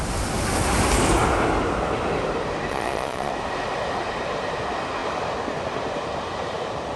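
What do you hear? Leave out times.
Steam locomotive 34046 Braunton, a rebuilt Bulleid West Country class Pacific, hauling a passenger train past at speed.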